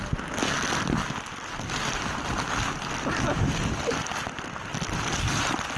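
Heavy rain pouring down on stone steps, with wind buffeting the microphone in uneven gusts.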